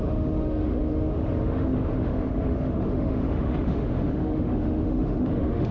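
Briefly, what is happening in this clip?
Jet ski engine running steadily at speed, its pitch holding level, with wind rushing over the microphone.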